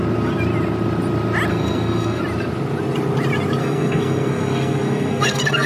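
An engine running steadily at an even speed, with a sharp click at the very start and short high chirps over it twice.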